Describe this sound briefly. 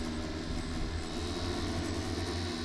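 Alauda Mk2 flying-car test platform, a large electric multirotor, flying overhead.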